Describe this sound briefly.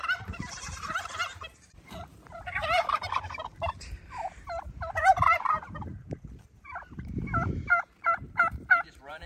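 Domestic tom turkeys gobbling over and over, each gobble a quick rattling burst.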